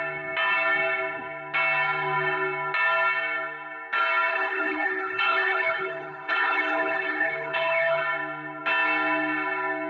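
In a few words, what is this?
church bell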